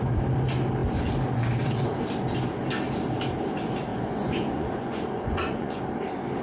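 Two people eating egg rolls: chewing and wet mouth clicks, with small crackles scattered irregularly throughout. A low steady hum runs under the first two seconds.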